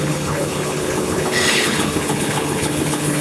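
V-fold full-embossing facial tissue machine running: a steady mechanical hum with an even, fast ticking from the folding mechanism. There is a brief hiss about one and a half seconds in.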